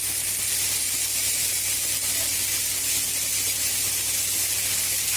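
Automatic wire-fed pipeline welding machine welding a pipe girth joint, its arc sizzling steadily over a steady low electrical hum.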